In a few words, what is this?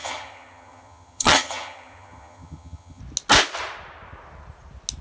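revolver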